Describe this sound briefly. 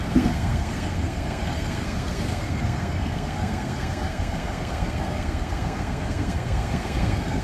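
Sea waves washing against the breakwater rocks: a steady rush of surf with a deep rumble underneath.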